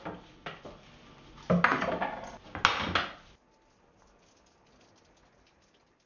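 Plates and cutlery clattering on a wooden table as it is set: a few light clicks, then two louder clatters that ring briefly, about one and a half and two and a half seconds in.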